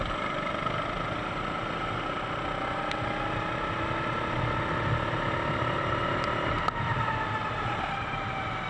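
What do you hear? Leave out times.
Sodi kart's 390cc four-stroke engine racing, heard from on board: its note rises along the straights and falls into the corners over and over.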